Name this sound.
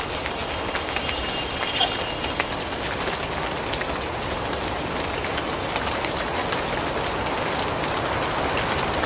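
rain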